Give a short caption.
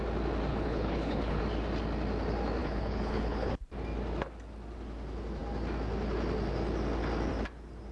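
Wire nail making machine running, a dense, continuous mechanical clatter.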